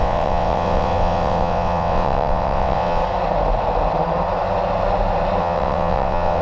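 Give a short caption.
A radio-controlled model airplane's motor and propeller running steadily, heard from a camera mounted on the plane in flight.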